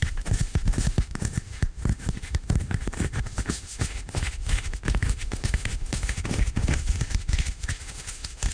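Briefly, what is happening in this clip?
Bare hands rubbing and cupping together right up against a microphone, making a fast, dense dry crackle mixed with deep thuds from the close mic.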